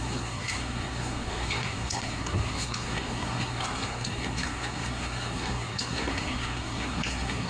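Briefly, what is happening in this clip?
Eating sounds: scattered sharp clicks and taps of chopsticks against the sauce dish and plates, with mouth noises from chewing a rice-paper roll, over a steady low hum.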